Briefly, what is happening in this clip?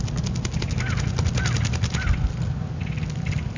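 Birds calling in a few short runs of about three notes each, over faint intermittent crackling and an occasional light clatter.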